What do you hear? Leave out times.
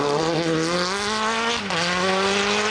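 Peugeot 208 rally car's engine at full effort on a gravel stage.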